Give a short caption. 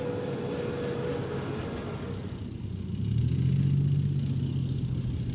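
Diesel engines of wheeled armoured military vehicles running as they drive on dirt tracks.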